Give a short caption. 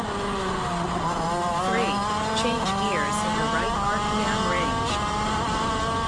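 KZ shifter kart's 125 cc two-stroke engine pulling hard from a launch.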